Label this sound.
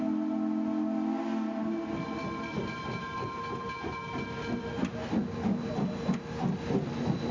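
steam locomotive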